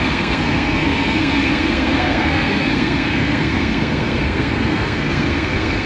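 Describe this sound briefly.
Boeing C-17A Globemaster III's four Pratt & Whitney F117 turbofans running as it taxis, a steady jet rumble with a thin high whine.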